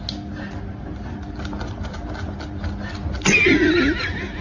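Low room noise, then about three and a half seconds in a sudden cough-like burst of a person's voice, lasting about a second.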